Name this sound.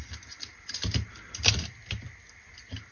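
cassette deck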